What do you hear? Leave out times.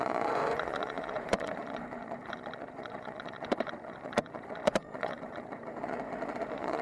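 Yamaha RD 80 LC's two-stroke single-cylinder engine running under way, its note rising and falling as the bike accelerates and eases off.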